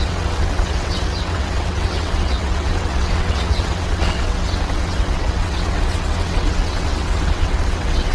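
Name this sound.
birds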